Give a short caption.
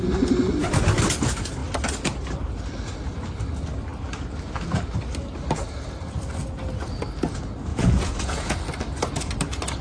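American Show Racer pigeon cooing now and then.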